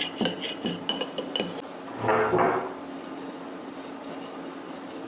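A glass jar and metal finish cans clinking and knocking as they are handled: a run of light clinks, then a louder clatter about two seconds in. After that only a faint steady hum.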